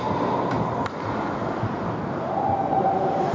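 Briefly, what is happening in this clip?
Ice hockey in play in an indoor rink: the steady scraping hiss of skates on the ice.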